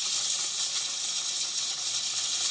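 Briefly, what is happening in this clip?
Sage Dual Boiler BES920 steam wand frothing milk in a stainless pitcher.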